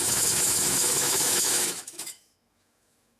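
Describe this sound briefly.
A metal-cutting hole saw on a power drill grinding its way through metal, a steady high-pitched screech.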